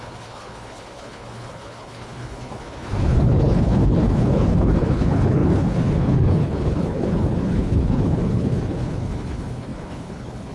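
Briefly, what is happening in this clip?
Steady rain with two rolls of thunder.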